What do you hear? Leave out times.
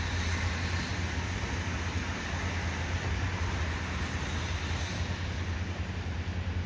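Locomotive running: a steady low rumble under a continuous hiss.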